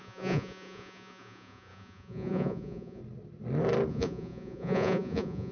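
Ford F-150's 5.0L Coyote V8 being revved at a standstill: two short blips through the stock exhaust near the start and about half a second in, then, from about two and a half seconds in, three longer, louder revs through a Borla ATAK dual rear-exit cat-back exhaust.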